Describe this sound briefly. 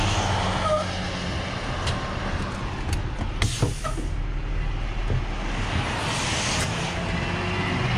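Flatbed tow truck's engine running with a steady low hum while freeway traffic passes on the wet road, the hiss of tyres on water swelling and fading several times.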